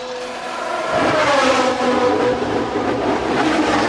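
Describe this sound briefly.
Wolf WR1 Formula One car's Cosworth DFV V8 revving in the pits.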